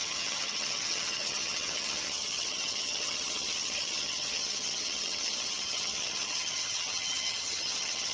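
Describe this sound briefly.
Band-saw sawmill blade running and cutting lengthwise through a large wadang log: a steady, high-pitched sawing hiss.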